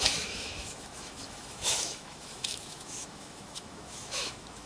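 Pugs sniffing and snuffling with their noses: three short breathy bursts about a second and a half apart, with fainter sniffs in between.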